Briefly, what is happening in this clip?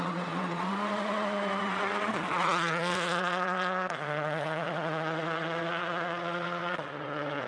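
Rally car engines at full throttle, each climbing in pitch through the gears, with a sudden drop at every gear change. There are several separate passes.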